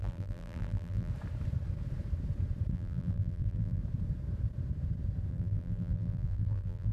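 A vehicle running: a loud, uneven low rumble with a steady mid-pitched hum over it.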